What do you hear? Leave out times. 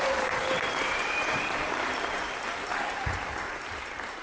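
Audience applauding after a live orchestra performance, fading away gradually, with a few voices or calls above the clapping.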